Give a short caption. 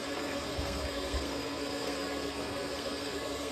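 Duct-cleaning vacuum running steadily, drawing air and lint through a large ribbed flexible hose clamped to a dryer vent.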